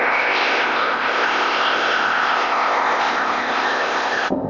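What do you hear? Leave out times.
Jet airliner engines during landings.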